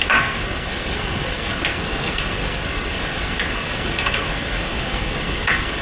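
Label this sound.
torque wrench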